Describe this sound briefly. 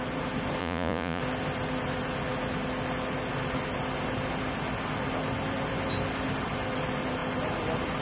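Heavy diesel engine of a mobile crane running steadily, a constant drone with a low, even hum.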